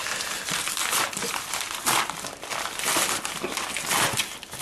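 Folding knife slitting open a padded paper mailer envelope: repeated cutting and tearing strokes about once a second, with the envelope crinkling between them.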